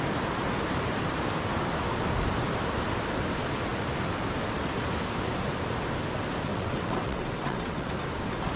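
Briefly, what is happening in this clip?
White-water river rapids rushing steadily, a constant loud noise of water.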